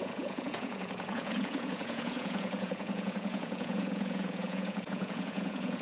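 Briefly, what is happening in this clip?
2001 Yamaha 5 hp two-stroke outboard running steadily at idle with its lower unit in a test tank, the propeller churning the water. The idle is being set with it in gear, and it sounds pretty good.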